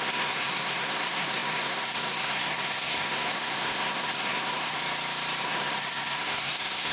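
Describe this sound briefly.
Gas-engine pressure washer running, its high-pressure water jet hissing steadily against painted house siding over the engine's steady drone.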